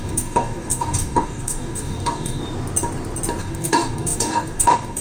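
Flat steel spatula clinking and scraping against a small black kadai while bay leaves fry in oil. The clinks come irregularly, about two to three a second, each with a short metallic ring; the loudest is about four and a half seconds in.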